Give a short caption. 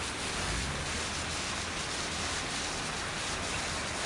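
Steady rushing of river water flowing below a stone-walled channel.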